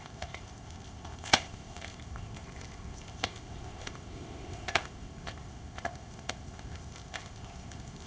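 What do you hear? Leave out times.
A dog chewing raw young beef ribs, the soft bones crunching and cracking in irregular sharp bites.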